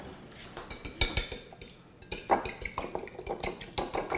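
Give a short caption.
An egg being beaten in a glass bowl.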